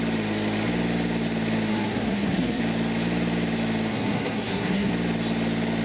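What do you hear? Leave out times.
Mini excavator's engine running steadily.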